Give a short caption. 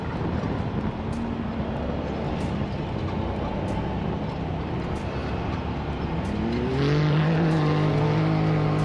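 A side-by-side UTV's engine running under load while driving over sand dunes.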